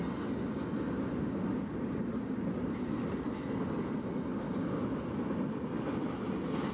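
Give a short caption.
Cars of a mixed manifest freight train rolling past close by: a steady, loud rumble of steel wheels on rail, with scattered clicks and clanks from the wheels and couplers.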